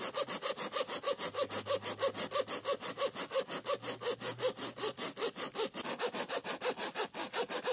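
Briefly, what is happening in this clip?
Pocket chainsaw, a hand-pulled saw chain, drawn back and forth around a standing tree trunk: a steady rhythm of rasping strokes as the chain cuts into the wood.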